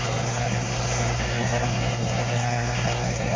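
Steady low hum with a faint hiss behind it, unchanging throughout.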